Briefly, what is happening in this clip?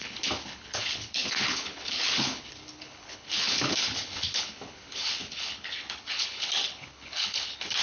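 Kittens' paws and claws scrabbling on a wooden floor as they play-fight, in quick irregular taps and thumps.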